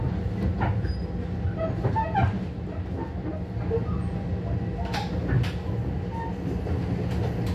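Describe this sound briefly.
Long Island Rail Road commuter train running, heard from inside the car: a steady low rumble of wheels on rail, with scattered clicks and knocks from the track and brief faint wheel squeaks.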